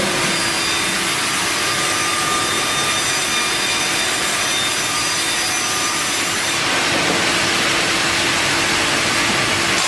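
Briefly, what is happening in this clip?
Sawmill machinery sawing a log as it is fed through the cutting line: a steady noise of blades cutting wood.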